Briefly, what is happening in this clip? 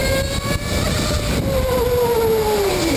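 Electric go-kart motor whining, its pitch climbing steadily as the kart speeds up and dropping sharply several times as it slows for corners, over a heavy low rumble of vibration on the onboard camera.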